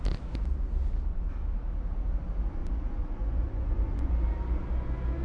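Steady low background rumble, with a quick cluster of light clicks just after the start and a few faint ticks later.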